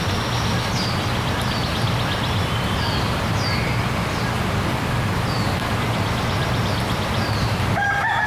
埔里鎮水上巷2號, Puli Township - Chicken sounds
in the morning, Chicken sounds
Zoom H2n MS+XY